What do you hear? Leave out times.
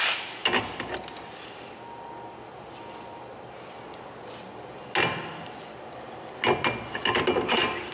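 Steel cones, adapters and a brake rotor clanking and scraping as they are slid onto the arbor of a Hunter brake lathe. A dozen or so sharp metal knocks and clinks come scattered through, with short scraping runs between them.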